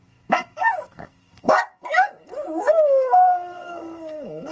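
A small shaggy dog gives about four short yelps, then breaks into a long howl that rises and holds its pitch, dipping briefly near the end.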